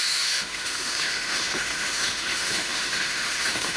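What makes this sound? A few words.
frying meat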